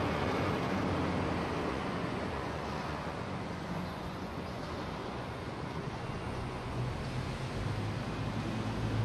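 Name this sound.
torch lighter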